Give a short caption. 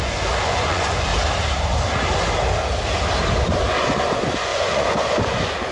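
Jet engines of a Condor Airbus A320 rumbling as the airliner rolls out along the runway just after touchdown.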